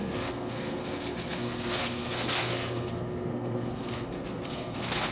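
Pen scratching across paper on a hard counter as a form is signed, in a series of short scratchy strokes, the loudest about one and a half to two and a half seconds in and again near the end.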